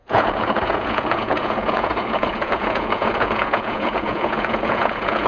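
Food processor with an S blade chopping frozen banana chunks: the motor runs for about five seconds, with the hard frozen pieces knocking rapidly against the blade and bowl, then it stops abruptly near the end. It is a short initial run to break the frozen banana up.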